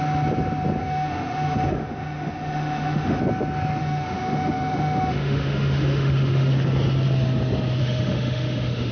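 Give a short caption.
A fishing boat's engine running under way, with a steady hum and a higher whine, and irregular thuds as the hull meets the waves, over wind on the microphone.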